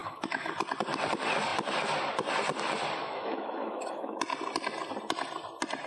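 Consumer 1.4G fireworks cake firing: a rapid run of sharp reports, about three a second at first and then more spaced, over a dense hiss. It starts and stops suddenly.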